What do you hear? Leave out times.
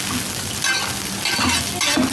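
Oil sizzling in a large flat wok, heated ready for oyster omelette batter.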